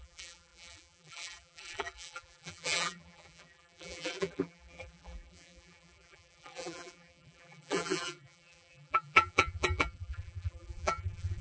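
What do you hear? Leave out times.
Hand tools at work, likely on masonry: irregular scraping and rubbing broken by sharp clinks and knocks, some ringing briefly.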